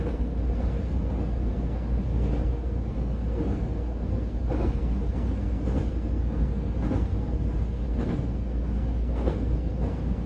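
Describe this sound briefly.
JR Kyushu 819 series DENCHA battery-electric train running at a steady speed, heard from inside the car: a steady low rumble and hum with repeated wheel clacks over the rail joints.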